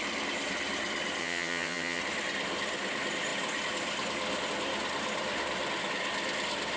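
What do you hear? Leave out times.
Railway wagons of a passing freight and engineering train rolling on curving yard track, with a steady wheel-on-rail rumble and clacking over the rail joints.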